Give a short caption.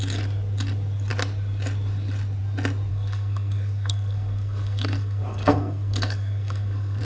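Crisp caramel-coated popcorn crunching in scattered sharp crackles.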